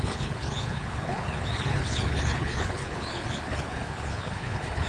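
Small birds chirping, many short high chirps in quick succession, over a steady low rumble.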